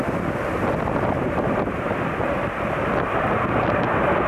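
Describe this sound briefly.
Tupolev Tu-154 jet airliner rolling along the runway.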